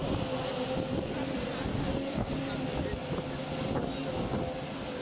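Outboard engines of thundercat racing boats running hard, a steady engine note that wavers slightly, with wind noise on the microphone.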